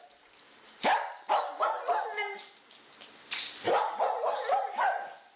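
A dog barking: a quick run of sharp barks about a second in, then another run of barks about three and a half seconds in.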